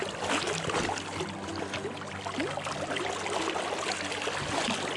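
River current rushing and splashing around a wading angler's legs, a steady wash of moving water with small splashes throughout.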